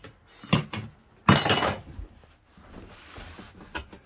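Wooden cabin locker door and panel being handled: a couple of light knocks, then a brief clattering scrape about one and a half seconds in, and a faint click near the end.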